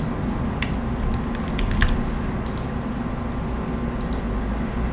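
Computer keyboard keys clicking in scattered, irregular keystrokes over a low steady hum.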